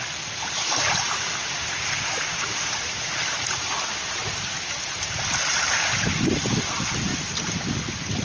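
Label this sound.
ocean waves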